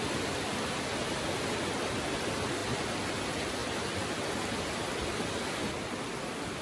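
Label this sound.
rain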